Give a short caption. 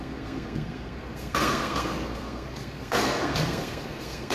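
Badminton rackets striking shuttlecocks in a rapid feeding drill.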